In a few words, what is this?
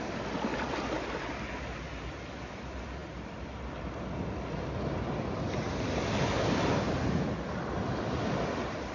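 ocean waves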